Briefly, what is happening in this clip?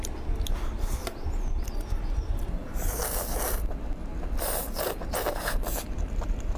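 Close-miked eating sounds: a person chewing hot-pot food.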